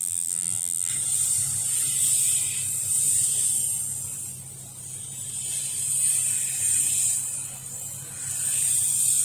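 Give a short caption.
CO2 laser head cutting thin wood sheet: a high hiss of air blowing from the cutting nozzle that swells and fades as the head traces the pattern, over a low steady hum from the machine.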